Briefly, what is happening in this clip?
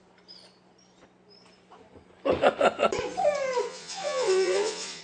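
A dog whining.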